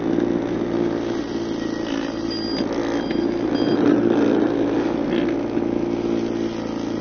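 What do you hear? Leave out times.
Home-built electric lawn mower running, its 120 W 24 V e-scooter motor spinning a brushcutter blade with a steady hum while the hoverboard hub-motor wheels drive it over the grass. Short high whines come and go.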